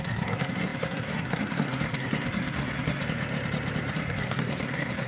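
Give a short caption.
Air-cooled two-stroke motorcycle engine idling steadily.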